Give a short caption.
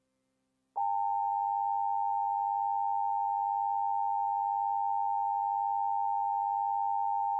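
Emergency Alert System tones.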